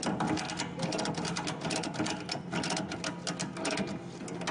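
Ratchet strap buckle being cranked tight, a quick, uneven run of metal pawl clicks as the strap is tensioned.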